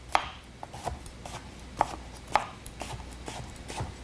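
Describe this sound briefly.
French chef's knife dicing a peeled cucumber on a wooden cutting board.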